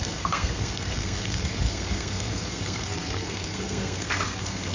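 Cubed potatoes and sliced onion frying in hot oil in a karai, a steady sizzle with small crackles.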